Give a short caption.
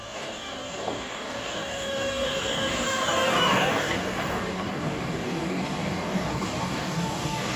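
Southeastern electric multiple unit running past close to the platform.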